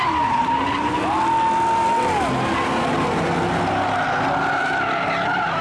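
Two cars racing at full throttle, their engines rising and falling in pitch through the gears, with tyre squeal.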